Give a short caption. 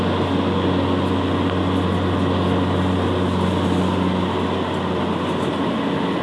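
Electric-converted riding lawn mower running: Ryobi 40-volt brushless motors spinning the 21-inch mower blades and driving the wheels, a steady electric hum.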